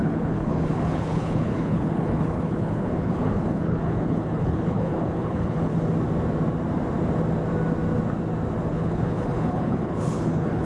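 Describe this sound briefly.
Vintage subway train standing at the platform with its onboard equipment running: a steady, loud hum.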